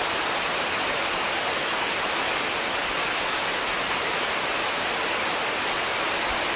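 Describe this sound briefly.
Intense rain falling steadily on mango, papaya and other trees, an even, constant hiss with no separate drops or gusts standing out.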